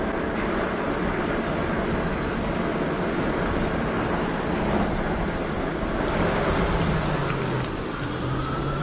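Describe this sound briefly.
Lyric Graffiti e-bike riding along, with steady wind rush on the microphone and the electric motor's thin whine over it. The whine's pitch drifts slowly with road speed.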